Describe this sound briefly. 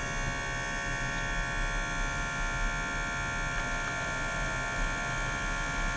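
Small electric gear pump circulating water through an ultrasonic cleaner bath with the cleaner running: a steady electric buzz made of several held tones.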